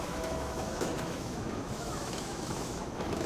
Kansai International Airport, Osaka - train and passengers